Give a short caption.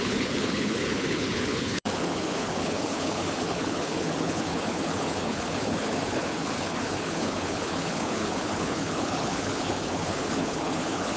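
Muddy floodwater of a river swollen by heavy rain, rushing and churning over and below a weir as a loud, steady rush.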